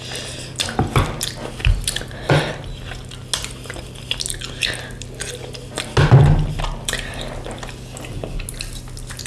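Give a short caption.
Close-miked chewing and biting of food.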